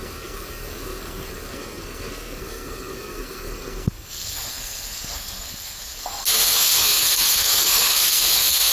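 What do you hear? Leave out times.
Chicken and tomato curry sizzling and hissing in an iron kadai over a wood fire as it is stirred with a metal spatula.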